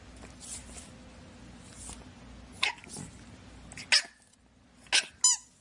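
English bulldog puppies making soft snuffly breathing noises, then a few short sharp squeaks and snorts. The last squeak, near the end, falls in pitch.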